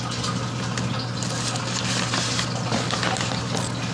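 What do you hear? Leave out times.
Crinkling and rustling of a plastic bag and paper being handled, with a few sharp clicks, over a steady low hum.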